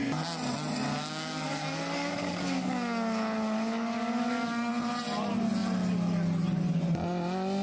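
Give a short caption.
Race car engines revving hard, their pitch climbing and dropping over and over as the cars accelerate and lift.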